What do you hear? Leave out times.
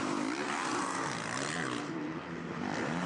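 Four-stroke motocross race bikes revving hard and changing gear as they race past on the track, the engine pitch climbing and dropping in several loud waves.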